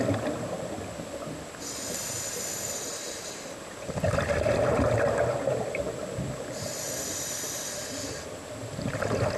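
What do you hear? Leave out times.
Scuba diver breathing through a regulator underwater.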